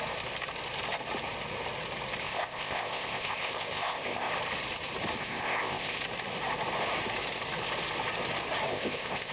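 A Vortxrex dryland dredge running steadily: the engine-driven pump drones, and water and gravel rush through the suction nozzle and hoses.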